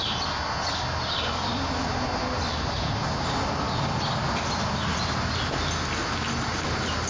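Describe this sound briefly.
Cutting horse's hooves stepping and shuffling in soft arena dirt, over a steady low hum.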